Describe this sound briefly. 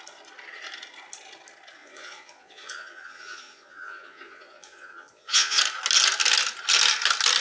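Glass marbles rolling and rattling around the plastic funnels of a toy marble run, with clattering clicks as they drop through and hit the pieces.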